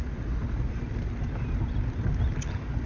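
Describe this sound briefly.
Steady low rumble of a Nissan sedan's engine and tyres heard from inside the cabin while driving, with a few faint voice fragments and clicks over it.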